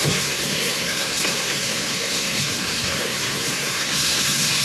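Zucchini and other vegetables sizzling in oil in a frying pan: a steady hiss with a couple of faint ticks, growing slightly louder about four seconds in.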